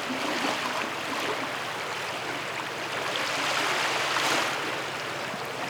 Soundscapes > Nature
Sea Sennheiser MKE 600
Shotgun recording with Sennheiser MKE 600 recorded with Zoom H-6.
CALM, OUTDOOR, SEA, AMBIENCE